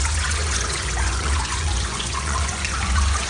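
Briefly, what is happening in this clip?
Hot-spring water showering down through a rack of bamboo twigs and splashing into the bath pool below in many streams and drops: a steady, dense splashing, with a steady low rumble underneath.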